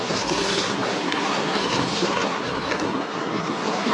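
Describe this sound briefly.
Flowing stream water, a steady rushing.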